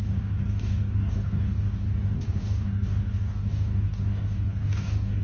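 Steady low machine hum, with a few faint, short high-pitched clicks over it.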